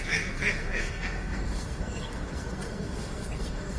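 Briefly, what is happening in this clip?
A duck quacking.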